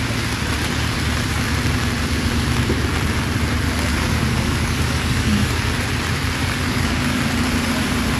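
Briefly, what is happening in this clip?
Steady rain falling, an even hiss with a low, steady rumble underneath.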